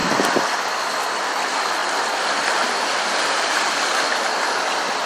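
Flooded creek running high and fast over rocks: a steady, even rush of water.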